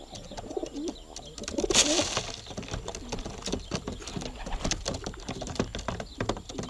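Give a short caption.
Racing pigeons pecking grain off a hard loft floor, a dense patter of quick beak taps.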